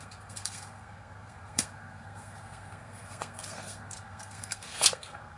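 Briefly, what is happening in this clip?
Cardboard smartphone box being handled and opened: scattered light taps and scrapes of the card.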